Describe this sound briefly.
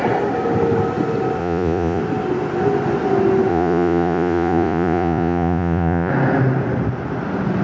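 Train rolling over a level crossing with a rumble of wheels on rail, while the crossing's warning bells ring steadily.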